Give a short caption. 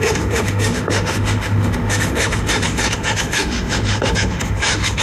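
A knife blade scraping around the inside wall of a ceramic ramekin, a quick run of faint short scrapes, loosening a crème caramel from its sides before it is turned out.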